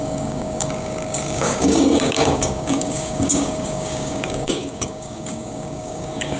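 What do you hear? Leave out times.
Lego bricks handled by hand.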